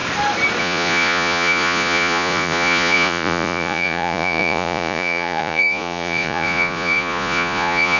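Dodge Ram dually carrying a truck camper, driving slowly, with a steady rush of tyre and road noise. Over it a short, high squeak repeats two or three times a second from somewhere in the truck and camper; the driver does not know what causes it.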